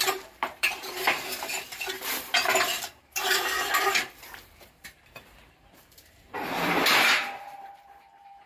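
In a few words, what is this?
block machine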